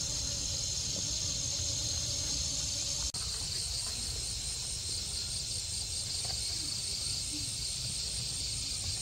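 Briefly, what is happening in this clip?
Insects shrilling in a steady, high-pitched chorus outdoors.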